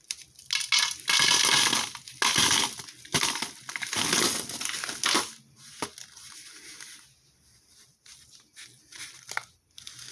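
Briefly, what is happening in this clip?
Cardboard box of packed cornstarch being torn open and the chalky chunks crunching and crumbling as they are broken out.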